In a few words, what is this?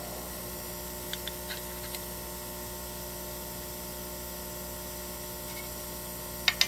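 airbrush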